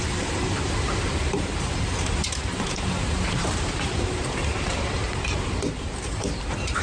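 Box-cutter knife cutting a filleted eel into pieces on a plastic cutting board: a few scattered sharp taps as the blade meets the board, over a steady low background rumble.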